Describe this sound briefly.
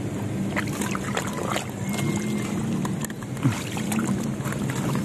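Water splashing and sloshing in short, irregular strokes, over a steady low hum.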